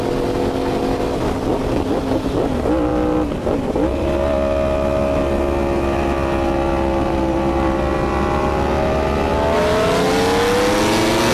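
Sportbike engine under hard acceleration in a roll race, its revs climbing steadily and then faster near the end, with a brief drop about a second before the end as it shifts up.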